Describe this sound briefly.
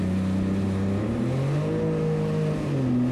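Yamaha WaveRunner jet ski engine running under throttle.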